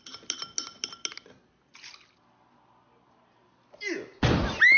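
A spoon clinking quickly against a glass bowl, about a dozen ringing taps in a second and a half. Near the end comes a rush of noise and a thump, then a very loud, high-pitched held scream.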